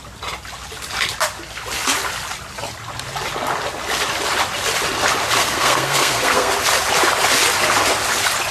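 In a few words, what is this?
water splashing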